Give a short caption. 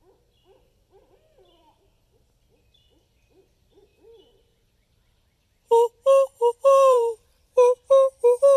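Barred owls calling.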